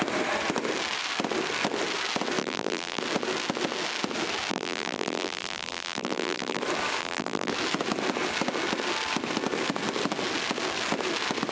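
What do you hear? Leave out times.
Fireworks display going off in a continuous, rapid barrage: many aerial shells and crackling comets bursting at once, a dense run of bangs and crackles with no pause.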